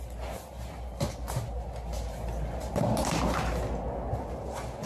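Cardboard fruit box being opened by hand: flaps knocking and rustling, with one loud knock about three seconds in.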